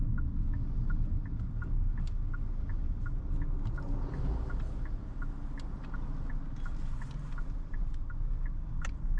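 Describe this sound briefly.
Hyundai Creta's 1.5-litre four-cylinder petrol engine and tyres giving a steady low driving rumble on the move.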